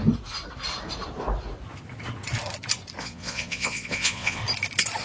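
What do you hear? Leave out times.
A glass of water handled and sipped through a metal straw: faint clicks and knocks of glass and straw, with quiet sucking sounds.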